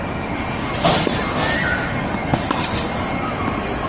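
Tennis ball being struck by a racket and bouncing on a hard court during a baseline rally: sharp pops about every second and a half.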